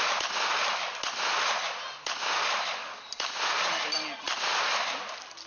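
Semi-automatic pistol firing six single shots, roughly one a second, each sharp crack trailing off in echo.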